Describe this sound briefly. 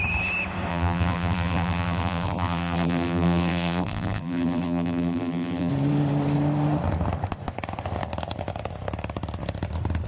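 Mitsubishi Lancer Evo rally car's turbocharged four-cylinder engine accelerating hard on a gravel stage, revving up and dropping back through gear changes again and again, with the rush of tyres on loose gravel.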